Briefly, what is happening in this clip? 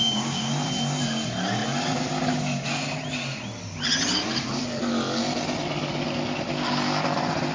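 A rear-wheel-drive car spinning in tight circles with its engine held at high revs, the revs swinging up and down over and over as the rear tyres spin and smoke. Short, high tyre squeals come and go a few times.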